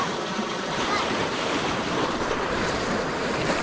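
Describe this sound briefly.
Fast, silty glacial meltwater river rushing over stones: a steady rush of water.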